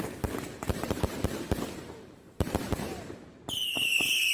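A 120-shot firework cake firing a fast run of sharp bangs and crackles, then after a short lull a fresh volley about two and a half seconds in. Near the end a loud, steady high-pitched whistle sets in and holds.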